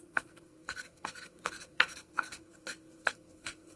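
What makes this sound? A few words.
knife chopping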